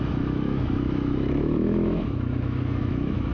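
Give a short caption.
A 2020 Yamaha YZ450FX dirt bike's single-cylinder four-stroke engine being ridden on trail. Its pitch rises and falls as the throttle opens and closes.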